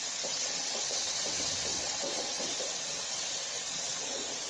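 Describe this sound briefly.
Yogurt-marinated paneer and vegetable pieces sizzling in hot oil in a nonstick frying pan.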